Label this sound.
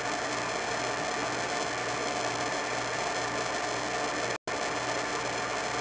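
recording noise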